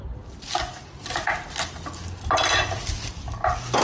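Kitchen knife cutting celery on a wooden cutting board: a handful of separate crisp cuts, with a longer, louder stroke about two and a half seconds in.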